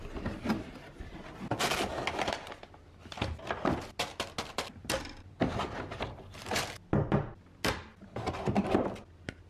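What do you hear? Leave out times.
Unboxing handling noise: a cardboard box lid and flaps opened, a plastic bag rustled and pulled off an airsoft rifle, and knocks and clicks as the rifle is lifted out of its moulded pulp tray.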